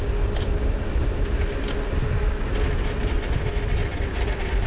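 Wind rushing over the microphone and tyre noise from a bicycle descending fast on a paved road, a loud steady rumble with a faint steady hum and a couple of light clicks.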